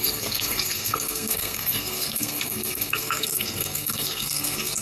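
Mixed vegetables (capsicum, onion, beans, cabbage and tomato) sizzling faintly in oil in a kadai over a gas flame, a soft hiss with fine crackling. A couple of light clicks about three seconds in.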